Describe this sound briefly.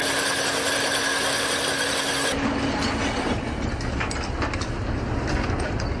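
Excavator working a REMU rotating-disc screening bucket through a heap of mixed waste and compost.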